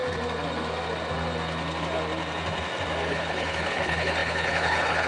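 Model freight train running past on metal track: a steady low motor hum under the whir and clicking of small metal wheels on the rails, growing louder near the end as the cars pass close.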